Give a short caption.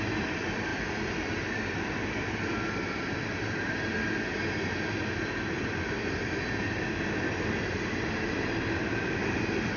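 Freight cars of a BNSF coal train rolling steadily past on the rails, with a faint high squeal of wheels against the rail running through it.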